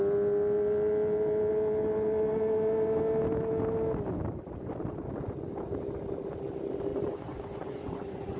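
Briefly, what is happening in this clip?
Sport motorcycle with a Yakuza aftermarket exhaust ridden along at moderate speed, its exhaust note rising and falling with the throttle.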